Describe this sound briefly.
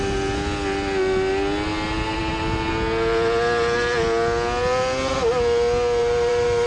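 A 2017 Yamaha YZF-R6's 600 cc inline-four racing engine running hard at high revs, with the tachometer between about 12,000 and 14,000 rpm. Its pitch climbs and falls, with short breaks several times as gears and throttle change. Wind rushes past underneath.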